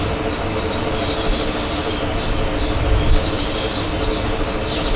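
Pen scratching out handwriting in short quick strokes, a few a second, over a faint steady hum.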